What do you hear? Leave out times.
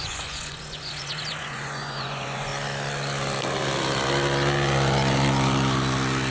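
Irvine 53 two-stroke glow engine of a radio-controlled Pilatus PC-9 model plane running steadily at low throttle, growing louder as the model passes low overhead.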